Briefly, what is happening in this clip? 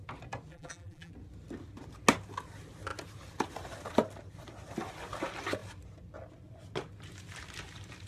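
Cardboard shipping box being torn open by hand, with sharp irregular snaps and tearing.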